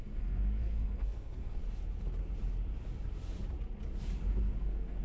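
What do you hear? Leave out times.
Car driving along a rutted dirt track: steady low engine and road rumble, with a few short knocks as the wheels go over the ruts.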